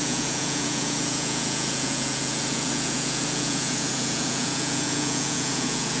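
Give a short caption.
Wood-Mizer LT35HD portable band sawmill running steadily under its engine while the band blade saws through a walnut slab.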